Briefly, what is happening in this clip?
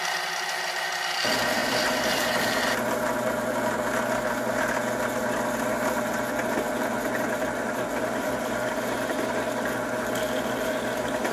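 Drill press motor running steadily while a thin bit drills into a stabilized wood handle block.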